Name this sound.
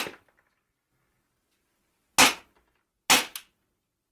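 airsoft gun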